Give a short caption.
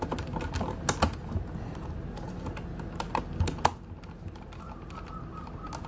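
Light, irregular clicks and ticks of a small screwdriver and fingers working on the plastic case of an RC radio transmitter, fastening its battery cover.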